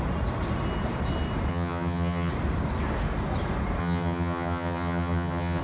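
NYC subway train on the steel elevated structure, a steady low rumble mixed with city noise.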